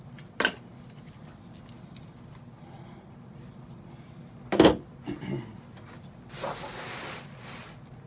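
Handling noises: a click, a loud knock about four and a half seconds in with a couple of softer knocks after it, then a brief rustling hiss lasting about a second.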